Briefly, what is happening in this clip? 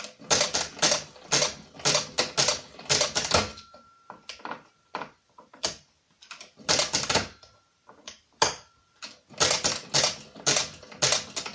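Brunsviga pinwheel mechanical calculator being cranked by hand.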